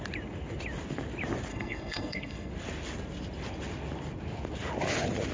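Spinning rod and reel handled from a kayak: a sharp click about two seconds in, then a swish near the end as the rod is cast. Small birds chirp in short falling notes in the background.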